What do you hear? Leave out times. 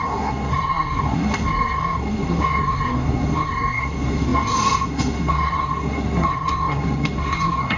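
Hitachi EX200LC-5 excavator's Isuzu six-cylinder diesel running.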